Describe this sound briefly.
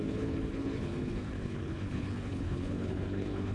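Adventure motorcycle engine under way, its pitch rising and falling again and again as the throttle opens and closes, over a steady rushing noise.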